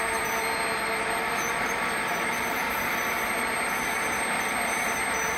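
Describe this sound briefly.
Huron MU 55 milling machine running steadily: a machine hum with a steady whine in it.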